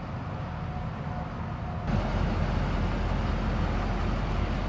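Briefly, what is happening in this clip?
The 6.6-litre Duramax V8 diesel of a 2005 GMC C5500 truck idling steadily, under a broad hiss.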